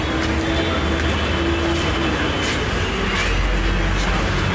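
Steady low rumble with a noisy hiss over it, growing louder about three and a half seconds in, with a few faint clicks.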